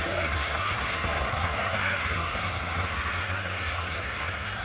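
An Airbus A319's CFM56 jet engines running at high power in reverse thrust during the landing rollout: a loud, steady rushing jet noise with a low rumble beneath, easing off near the end.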